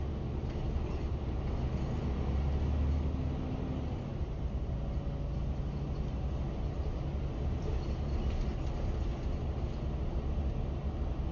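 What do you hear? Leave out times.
Scania bus engine being worked hard under load, heard inside the cabin from the rear seats.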